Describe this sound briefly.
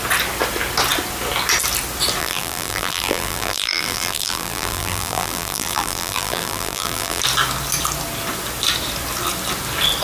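A person eating close to the microphone.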